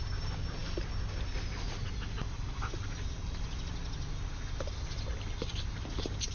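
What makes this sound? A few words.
dog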